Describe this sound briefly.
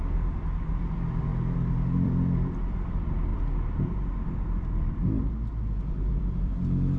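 BMW M3 F80's twin-turbo inline-six with an M Performance exhaust, driving: a steady engine note that shifts up and down in pitch as it changes gear and load.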